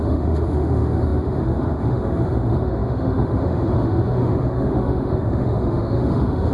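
Steady road and engine noise inside a moving car's cabin: a low hum under an even rush of tyre noise.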